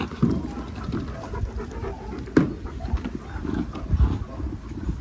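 A dog panting in quick, repeated breaths, with one sharp knock about two seconds in.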